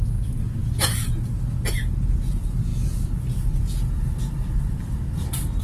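Steady low rumble inside a commuter train carriage, with two short sharp noises about a second apart a second or so in and a few fainter ones later.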